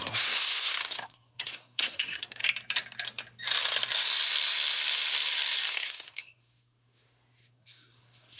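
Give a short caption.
A power wrench spinning bolts out in three bursts.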